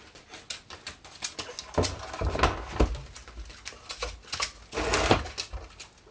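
Plywood cabinet being lifted onto a wooden wall cleat and shifted against the wall: a run of knocks and scrapes, with heavier thumps about two to three seconds in and again around five seconds in.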